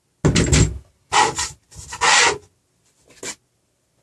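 Partly assembled 3D-printer frame of threaded steel rods and a wooden bed being turned over and set down on a table: a knock, then two rubbing, scraping sounds within the first two and a half seconds, and a faint tick near the end.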